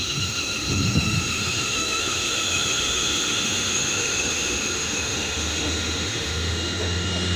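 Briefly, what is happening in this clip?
Class 350 Desiro electric multiple unit pulling away, its traction equipment giving a layered electric whine of several tones that slowly rises in pitch as it gathers speed.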